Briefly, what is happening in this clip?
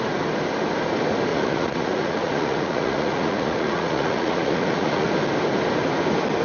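Steady road noise inside a car cruising on a motorway: tyre and wind noise as an even, unbroken rush.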